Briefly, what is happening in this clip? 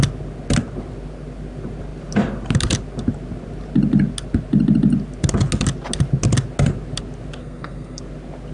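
Computer keyboard keystrokes and clicks, faint and scattered in short irregular clusters with pauses between, as commands are copied and pasted into a terminal and run.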